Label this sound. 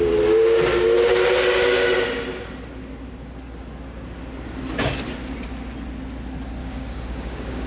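steam locomotive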